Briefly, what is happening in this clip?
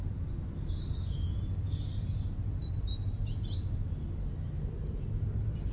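Redwings calling.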